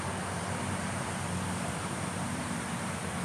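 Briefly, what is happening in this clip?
Steady low hum of distant road traffic with engines running, and a thin, steady high-pitched insect buzz above it.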